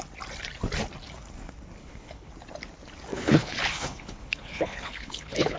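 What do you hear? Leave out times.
A wet cloth being washed by hand in pond water: swished, lifted and dropped.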